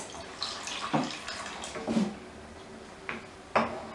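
Water poured from a mixer jar into a pan of pea curry, splashing in, loudest in the first second; then a few light knocks as a wooden spoon stirs the pan.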